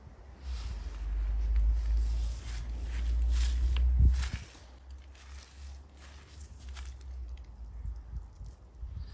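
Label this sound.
wind noise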